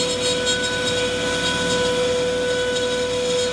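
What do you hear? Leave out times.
CNC router spindle spinning up.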